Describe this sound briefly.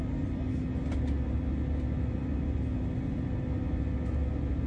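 Steady airliner cabin noise during the climb after takeoff: the engines and rushing air give a low rumble with a steady hum under it.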